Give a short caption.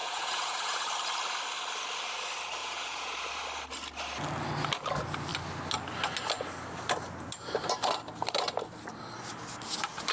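Manual push reel mower cutting wet grass.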